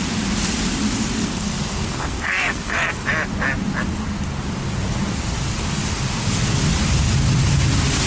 The wind in the reeds and a small barge arriving in the sluice (Ruisbroeck sluis).